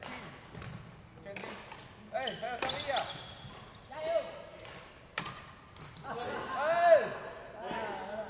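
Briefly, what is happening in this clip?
Badminton rally in a sports hall: a string of sharp racket hits on the shuttlecock and footfalls, with short squeaks of court shoes on the wooden floor.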